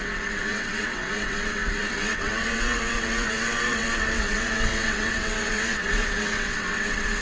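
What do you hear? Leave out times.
Snowmobile two-stroke engine, an 800 fitted in a 2002 Ski-Doo MXZ X 440.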